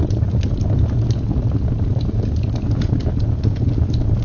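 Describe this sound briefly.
Wood fire burning in a fireplace: a steady low rush of the flames with scattered sharp crackles and pops from the logs.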